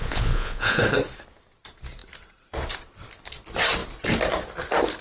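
A shrink-wrapped trading-card hobby box being picked up and handled. Short, scratchy crinkles of the plastic wrap and cardboard rustles start about halfway in.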